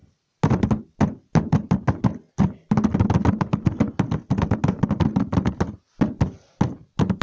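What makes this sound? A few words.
knocking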